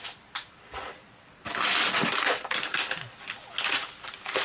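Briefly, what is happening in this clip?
Plastic snack packaging crinkling and rustling in irregular bursts as things are rummaged through and a bag of corn nuggets is pulled out.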